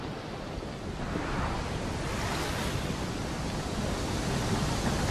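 Ocean surf rushing steadily, swelling louder about a second in.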